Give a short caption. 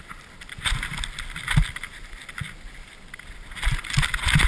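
Snowboard sliding and carving through soft powder snow, with a hiss and swish of snow under the board.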